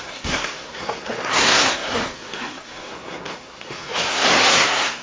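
Bivvy bag and sleeping bag fabric rustling as it is handled and pulled, with two longer swishes, one about one and a half seconds in and one about four seconds in.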